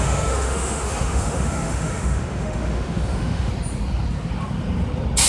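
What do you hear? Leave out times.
Steady low rumble of street traffic.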